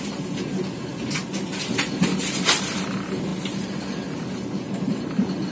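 Passenger train running, heard from inside the carriage: a steady low rumble with a constant hum, and a few sharp clicks about one to two seconds in.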